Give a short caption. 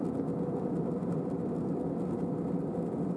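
Steady in-flight cabin noise of an Airbus A321-212, heard from a window seat over the wing: the low, even rumble of its CFM56 turbofan engines mixed with the rush of air past the fuselage, unchanging throughout.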